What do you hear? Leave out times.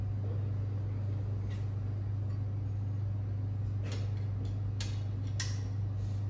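Metal clinks and knocks from a drinks vending machine over a steady low hum.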